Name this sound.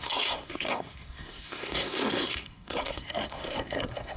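circular saw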